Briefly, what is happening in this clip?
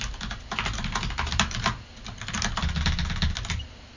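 Typing on a computer keyboard.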